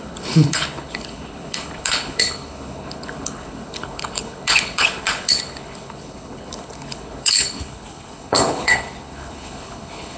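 Metal spoon clinking and scraping against a small glass bowl and plates: a scatter of short, sharp clinks, with a quick run of them near the middle.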